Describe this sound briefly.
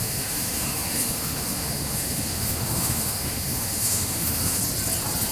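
Crickets chirping in a steady chorus, with a burning pile crackling faintly in small scattered pops.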